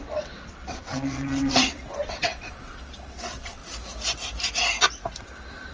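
A goat browsing on leafy plants: crisp snaps, tearing and chewing clicks of leaves and stems. Two short, low, steady animal calls come at the very start and about a second in.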